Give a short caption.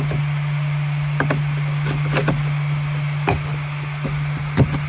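A few light knocks and scrapes as a ceramic tile is set down and pushed into place on a laser engraver's wooden bed.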